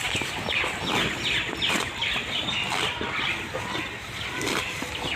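Water buffalo grazing close by, tearing off mouthfuls of dry grass with a short ripping crunch about once a second, while small birds chirp.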